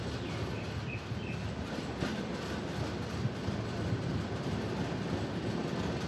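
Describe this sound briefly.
Passenger train running at speed, heard from aboard: steady rumble and rattle of the coaches with wheels clattering over the rails.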